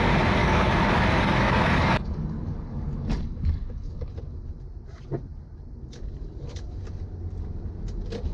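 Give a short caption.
Toyota Camry V6 engine at full throttle, pulling hard from a standstill inside the cabin.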